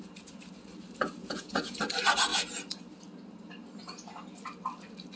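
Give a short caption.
A large knife sawing through smoked brisket and its crusty bark, with rasping back-and-forth strokes.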